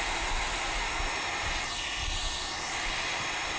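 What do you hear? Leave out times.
Papillon electric hot-air weed remover running, its fan blowing a steady rush of air out of the chrome nozzle.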